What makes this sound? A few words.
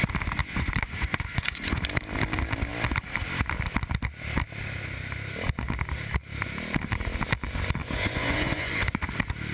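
motorcycle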